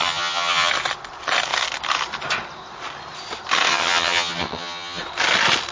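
A roll of tar paper being unrolled and pressed flat, the stiff paper crackling and rustling in several bursts.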